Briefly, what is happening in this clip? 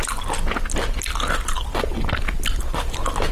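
Close-up eating sounds: biting and chewing kimchi and black bean noodles, with many small crunches and wet mouth sounds.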